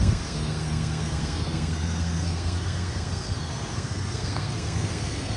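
Storm wind blowing through trees and over the microphone. A vehicle's low engine hum runs steadily through the first half.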